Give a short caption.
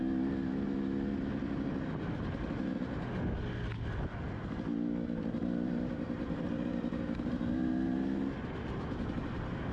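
Off-road dirt bike engine under way on a rough trail, revving in about seven throttle bursts that rise in pitch, with short let-offs between them. A steady rushing noise of wind and trail runs underneath.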